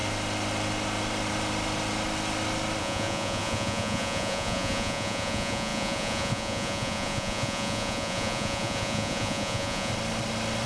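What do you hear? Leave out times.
Turbocharged Nissan SR20DET inline-four in a Mazda Miata running under way, its pitch drifting a little up and down with the revs.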